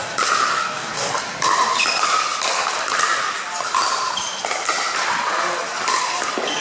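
Pickleball paddles hitting a hard plastic pickleball in a rally: a quick run of many sharp pops, with background chatter of voices under them.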